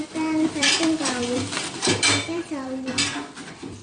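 Painted metal parts of a rice mill frame clanking and clattering against each other inside a cardboard box as they are handled, with several sharp knocks, the loudest about two seconds in.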